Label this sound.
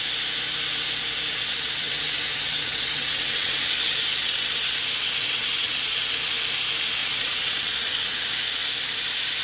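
frying fish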